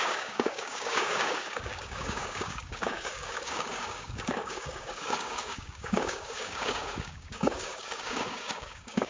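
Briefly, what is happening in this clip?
Muddy water splashing and sloshing in repeated surges, as it is bailed and poured out of a bucket onto a net.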